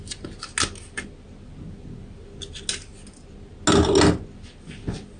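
Dry bay leaves being handled and laid in a pan of pork and water: a few light clicks and crackles, with a louder rustling crackle about three and a half seconds in.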